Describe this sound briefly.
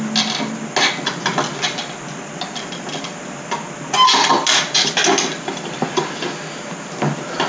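Screwdriver prying at the plastic housing of an Audi S4 B7 headlight assembly: scattered plastic clicks and scrapes.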